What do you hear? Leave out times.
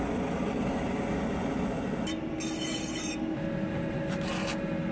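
Raw chicken sizzling as it goes into a hot frying pan on a butane camp stove, with scraping and stirring in the pan.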